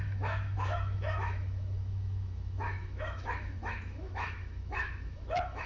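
Chihuahua barking in quick, high, short yaps, about two to three a second, with a brief pause about two seconds in, calling to the neighbour's dogs through the fence.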